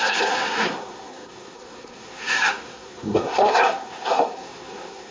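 Wide metal drywall knife scraping over joint compound on a ceiling: one longer stroke at the start, then a few short scrapes with a sharper clack in the middle, the loudest just past halfway.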